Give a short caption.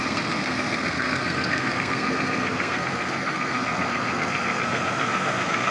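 Vintage Dodge Power Wagon trucks driving slowly past one after another, engines running at low speed.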